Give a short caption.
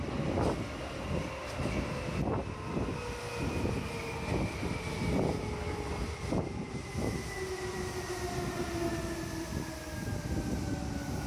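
Seibu 2000 series electric train running, heard from inside the car: a whine that falls steadily in pitch as the train slows into a station, with irregular clacks of the wheels over rail joints.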